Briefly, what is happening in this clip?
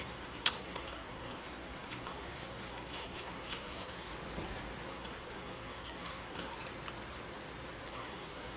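Close-up chewing and crunching of blended bag ice, small crackles and clicks scattered over a steady hiss.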